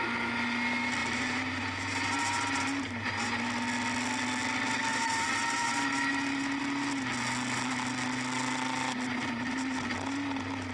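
Engine of a Group A BMW E30 M3 touring car racing, heard from inside the cabin. Its four-cylinder engine note climbs and falls through the revs, with short breaks at gear changes around 3 and 7 seconds in, then drops away near the end as the car slows.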